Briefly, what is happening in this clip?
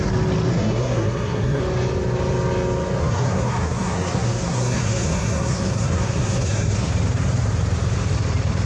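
The Rotax 582 two-stroke engine and propeller of a Loehle 5151 Mustang ultralight replica in flight, a steady drone that shifts slightly up and down in pitch as the aircraft flies past.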